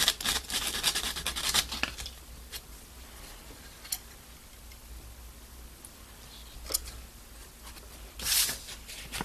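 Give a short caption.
Aluminium oxide sandpaper rubbed over the snipped end of a plastic quadcopter propeller blade to smooth and round the cut edge.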